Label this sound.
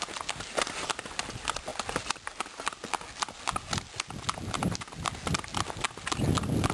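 horse hooves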